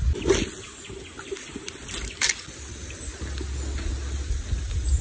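Footsteps and handling noise on a dirt creek bank, with one sharp click about two and a half seconds in, then a steady low rumble building toward the end.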